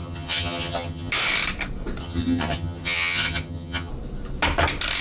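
Plastic toy truck pushed back and forth across a wooden table, its wheels and mechanism sounding in four loud bursts, the longest about half a second.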